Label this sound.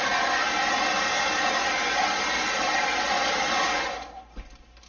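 hair dryer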